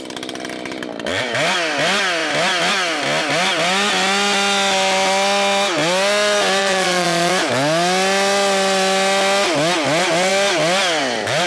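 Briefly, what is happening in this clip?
Two-stroke chainsaw at high revs cutting wood.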